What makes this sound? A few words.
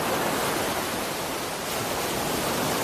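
sea waves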